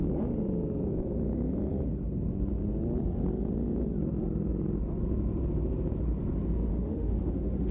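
Motorcycle engine under way, its pitch rising and falling as the revs change, over a heavy low rumble of wind and road noise.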